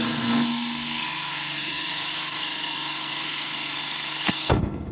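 Compressed-air machinery in a factory running with a steady whirring hiss. Two sharp clicks come about four and a half seconds in, then the noise cuts off abruptly, leaving only a faint background.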